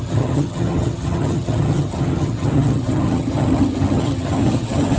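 High-pressure water jets of an Aquatus Prime car wash on its touchless cycle, spraying and drumming on the car's body and windows, heard from inside the closed car. A steady low hum runs underneath, and the spray's loudness pulses unevenly.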